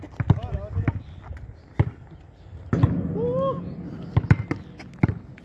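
Basketball being dribbled on an asphalt court: sharp thuds of the ball hitting the ground in an uneven rhythm.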